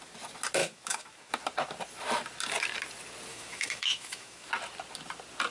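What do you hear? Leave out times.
Irregular small clicks, taps and knocks of plastic art supplies handled on a tabletop: a paint palette's little lidded plastic wells and a tube of titanium white acrylic being opened.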